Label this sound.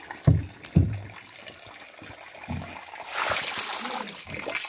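running juice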